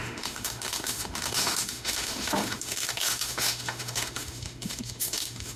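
Foil wrapper of a Panini Mosaic basketball card pack crinkling and tearing as it is handled and opened by hand, in a run of irregular crackles.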